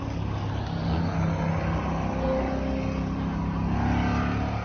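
Ford Crown Victoria-class stock cars' V8 engines running around a short oval track, growing louder near the end as a car comes through the turn.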